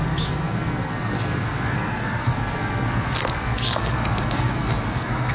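Bichon Frise puppy chewing on a foam clog: a scatter of small sharp clicks and taps, thickest from about halfway in, over a steady low outdoor hum.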